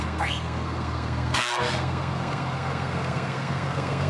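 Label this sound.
truck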